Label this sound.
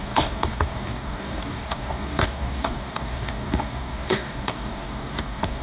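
camera shutter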